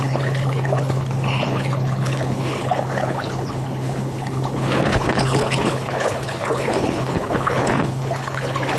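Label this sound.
motorboat, wading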